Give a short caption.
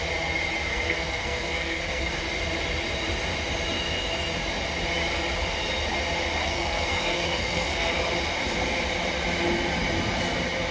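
Diesel train running steadily, close by: a constant low engine rumble with several steady whining tones above it, unchanging in level throughout.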